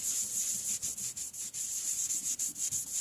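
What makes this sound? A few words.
cloth rubbing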